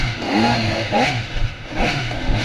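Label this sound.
dirt bike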